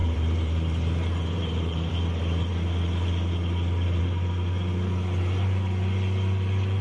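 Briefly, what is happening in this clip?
Engine of an odong-odong tourist shuttle running under load as it carries passengers up a hill road.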